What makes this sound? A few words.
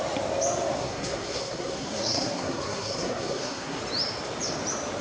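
bird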